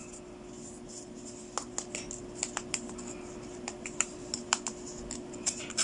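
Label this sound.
plastic toys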